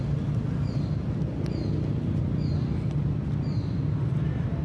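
Short, high chirping calls, each falling slightly in pitch, repeated about once a second over a steady low hum.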